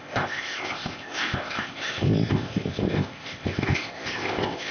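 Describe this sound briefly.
Long-handled scrapers scraping and knocking barnacles and shellfish off a boat's hull in irregular strokes, over a steady background hum.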